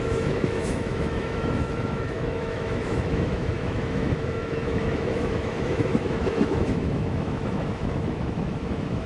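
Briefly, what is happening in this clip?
Double-stack container train running past close alongside on the adjacent track, heard from a moving passenger train: a continuous rumble of steel wheels on rails with clicks over the rail joints and a steady humming tone throughout.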